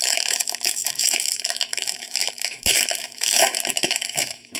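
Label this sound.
wrapper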